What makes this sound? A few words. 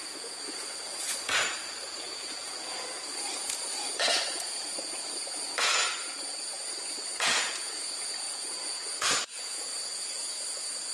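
knocking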